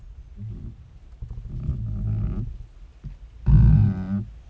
Royal National Park, NSW, Australia - Two trees rubbing against each other on the coast
Recorded at the edge of the littoral rainforest, not far from Burning Palms beach.
Recorded with an AT BP4025 and two JrF contact microphones (c-series) into a Tascam DR-680.